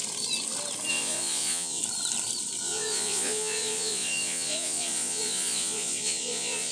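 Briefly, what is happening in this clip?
Garden hose spraying a steady hissing stream of water onto a vegetable bed, pattering on leaves and soil. Many small high chirps repeat throughout, and chickens call.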